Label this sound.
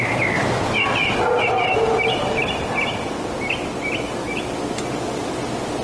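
bird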